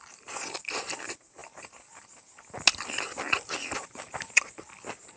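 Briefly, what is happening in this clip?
Close-miked eating sounds: a man chewing a handful of rice and pork, with wet lip smacks and irregular mouth clicks.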